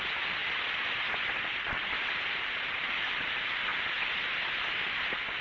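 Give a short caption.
Steady hiss of radio static on the 1962 Mercury capsule's voice channel, an even noise cut off above the upper speech range, with no voice on the line.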